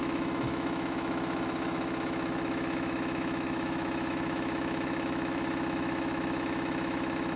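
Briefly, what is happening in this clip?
Front-loading washing machine on its final spin, the drum turning at speed with a steady hum. The owner is not sure whether the machine's counterbalance weight has broken.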